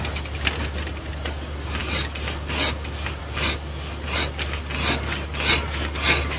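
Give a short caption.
Wooden stick of a fire plow rubbed back and forth along the groove of a wooden fireboard, the friction method of making fire.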